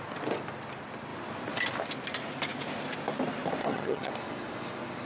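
Steady street traffic noise, with a quick run of sharp clicks and knocks between about one and a half and four seconds in.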